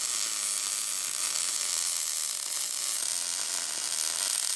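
Electric arc welder running a weld bead, a steady, unbroken sound of the arc.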